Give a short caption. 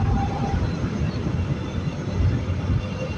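Wind rushing and buffeting over a motorcycle at highway speed, mixed with road noise.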